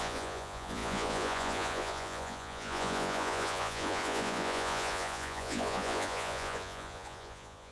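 Small waves washing and lapping at the shore of a calm sea, swelling and ebbing every second or two, then fading out near the end.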